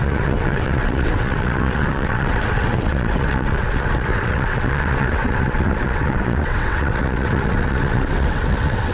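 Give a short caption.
Steady rush of wind over a bike-mounted camera's microphone, mixed with tyre and road noise, from a road bike racing in a pack at about 25 mph.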